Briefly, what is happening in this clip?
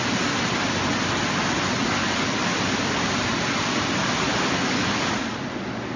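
Automatic rollover car wash running with a steady machine hum.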